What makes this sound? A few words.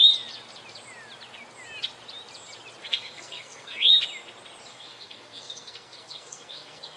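eastern towhee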